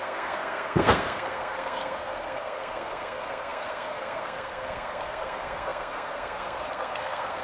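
Steady outdoor hiss of a light breeze, broken about half a second in by one brief loud thump, with a few faint, short, high bird chirps.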